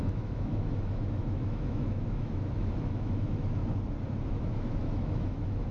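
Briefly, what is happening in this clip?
Combine harvester running steadily while shelling corn and climbing a knoll: a constant, loud mechanical drone with a steady low hum under it.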